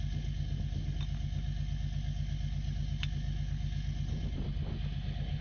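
John Deere 8310 tractor's six-cylinder diesel engine idling steadily, with a few faint metallic clicks from a wrench on a hydraulic hose fitting.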